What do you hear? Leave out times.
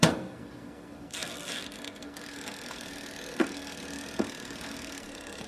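Toshiba toaster oven being handled.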